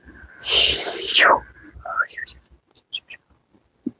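A woman's deep breath taken into a close microphone, a breathy hiss about a second long that swells near its end, followed by a few faint short breath or mouth sounds.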